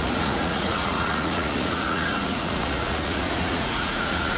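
Airbus A350-900's Rolls-Royce Trent XWB turbofan engines running at taxi power: a steady jet rush with a high, slightly wavering whine.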